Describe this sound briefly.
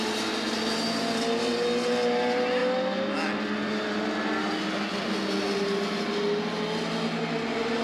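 Several racing motorcycles lapping the circuit, their engines running at high revs. Several engine notes overlap, each rising and falling in pitch as the bikes go round.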